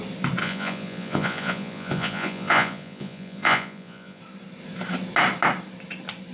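Kitchen knife chopping cilantro on a wooden cutting board: irregular knocks of the blade against the board, with three or four louder strikes around two and a half, three and a half and five seconds in.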